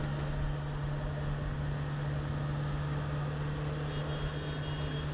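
Diesel engines of Kubota rice combine harvesters running steadily under load with a strong, even hum, as one harvester hauls the other out of deep mud.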